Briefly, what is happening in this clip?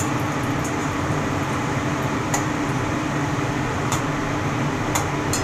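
Small chunks of food frying in oil in a wok: a steady sizzle, with short clicks and scrapes now and then as a spatula stirs against the wok.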